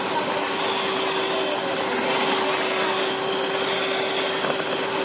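Electric hand mixer running steadily, its beaters churning butter-and-sugar batter in a stainless steel bowl as an egg is beaten in, with a constant motor hum.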